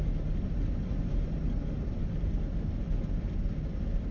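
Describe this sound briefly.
Steady low rumble of a car on the move: engine and road noise, even throughout.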